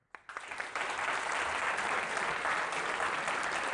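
Audience applauding, a dense steady patter of many hands clapping that starts abruptly about a third of a second in.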